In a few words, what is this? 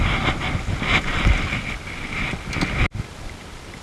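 wind noise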